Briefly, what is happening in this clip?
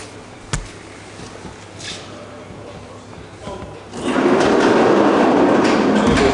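Marker scratching across a whiteboard as a word is written.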